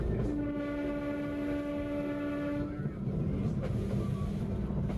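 Train horn sounding one long, steady blast that starts about half a second in and stops about three seconds in. Under it is the continuous running noise of the train moving along the rails.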